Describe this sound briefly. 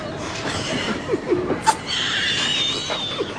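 Stifled, squeaky giggling and snickering.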